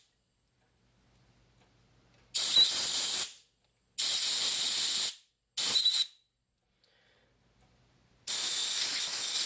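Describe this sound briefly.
A compressed-air blow gun blasting dust out of the small parts of a disassembled antique electric motor, in a series of loud hissing blasts.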